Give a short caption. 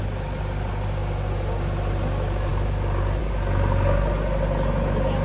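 Diesel engine of a JCB backhoe loader idling steadily, growing slowly louder.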